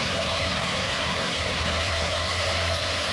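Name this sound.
tractor engine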